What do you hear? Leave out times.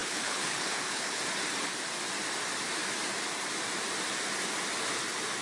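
Kaminari-daki, a 30-metre waterfall, falling onto rock: a loud, steady rush of water.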